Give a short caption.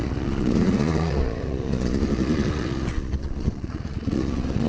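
A 2011 Yamaha YZ250 two-stroke dirt bike engine revving up and down continually while ridden along a trail, the pitch rising and falling with each throttle change.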